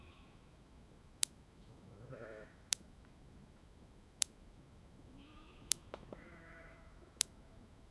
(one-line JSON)
{"title": "Beselich, Niedertiefenbach - electrical fence", "date": "2012-07-01 23:15:00", "description": "an electrical fence produces a sparkover in the moistly grass.\n(Sony PCM D50)", "latitude": "50.45", "longitude": "8.14", "altitude": "251", "timezone": "Europe/Berlin"}